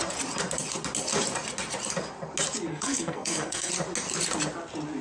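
A metal utensil clattering and scraping rapidly against a pot of boiled potatoes, stopping about four and a half seconds in.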